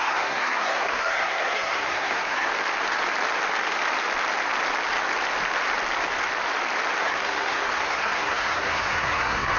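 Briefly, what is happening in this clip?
Large theatre audience applauding steadily, with a few faint shouts rising out of the clapping.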